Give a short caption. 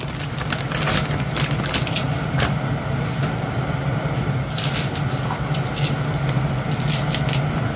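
Kitchen cooking sounds: light clicks and clatter of utensils in several short clusters over a steady low hum.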